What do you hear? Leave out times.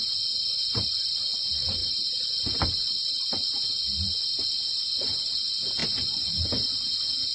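Steady high-pitched insect chorus, crickets or similar, with scattered light knocks and clicks throughout.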